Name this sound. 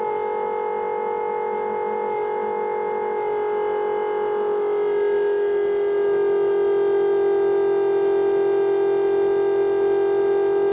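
oil pump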